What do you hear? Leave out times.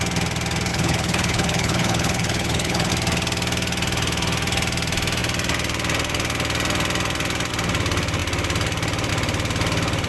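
Small wooden boat's engine running steadily under way, a continuous low drone.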